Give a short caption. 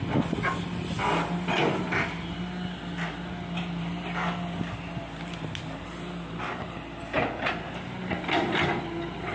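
Caterpillar 320C hydraulic excavator's diesel engine running steadily under load, with irregular clattering and scraping of soil and rock as the bucket digs and dumps.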